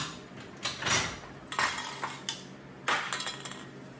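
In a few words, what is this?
sheet metal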